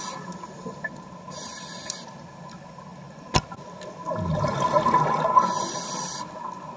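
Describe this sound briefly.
Underwater scuba breathing through a regulator.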